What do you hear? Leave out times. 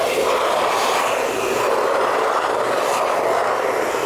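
Pressurised water spraying from a cleaning wand onto a soaked rug: a loud, steady hiss that wavers as the jet moves across the pile.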